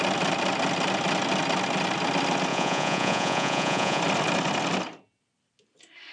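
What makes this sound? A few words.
serger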